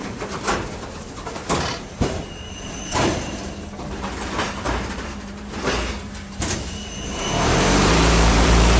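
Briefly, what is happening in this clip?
Automatic concrete paving-stone and block machine working through its cycle.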